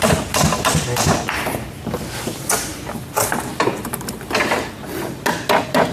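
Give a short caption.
Irregular knocks and taps, in several quick clusters, from a metal standing-desk frame being shifted and tapped into position under a wooden countertop.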